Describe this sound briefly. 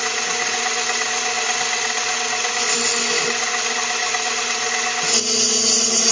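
Small benchtop metal lathe starting up and running with a steady motor whine.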